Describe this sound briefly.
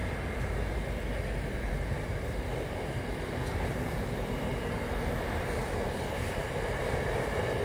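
Freight train wagons rolling past close by: a steady rumble of steel wheels on rail, with faint high-pitched squealing tones above it.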